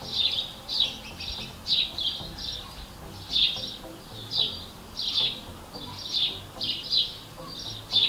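Small birds chirping: short, high, downward-sliding chirps, about two a second.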